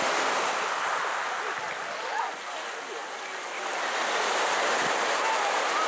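Small waves washing against the shore, the noise swelling and easing twice, with faint distant voices.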